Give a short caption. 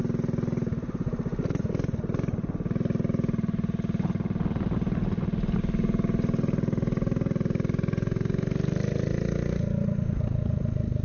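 Mini bike's small engine running steadily while being ridden, its pitch rising a couple of times as it speeds up.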